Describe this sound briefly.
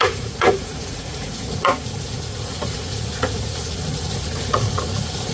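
Food frying in a pan, with a utensil stirring and striking the pan.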